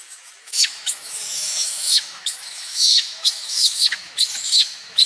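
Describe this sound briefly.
Infant long-tailed macaque screaming, a rapid series of about a dozen shrill, high-pitched cries: a hungry baby calling for its mother to nurse.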